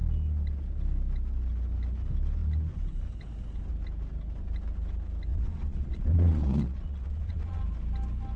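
Low, steady engine and road rumble inside a Renault car's cabin as it moves through town traffic, with faint regular ticks. A brief louder sound comes about six seconds in.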